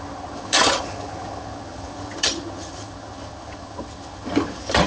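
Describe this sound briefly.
Hammer knocks on metal at the steering rack mount: a few scattered taps.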